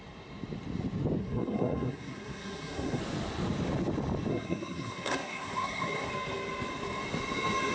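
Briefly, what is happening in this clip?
LNER Azuma (Hitachi Class 800-series) train running slowly past along the platform. A rumble of wheels on rail sits under a whine from its traction equipment that holds steady tones and steps between pitches.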